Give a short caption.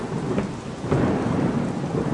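Steady rain with two long rolls of thunder.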